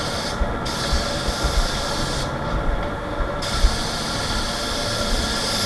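Siphon-feed air spray gun hissing as it sprays paint onto a car bumper, cutting off twice when the trigger is let go: briefly about half a second in, and for about a second around two and a half seconds in. A low, uneven rumble runs underneath.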